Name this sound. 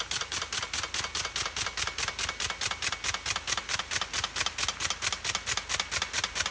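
impact sprinkler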